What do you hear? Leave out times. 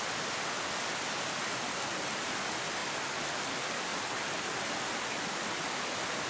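Waterfall rushing over rock ledges: a loud, steady roar of whitewater with no let-up.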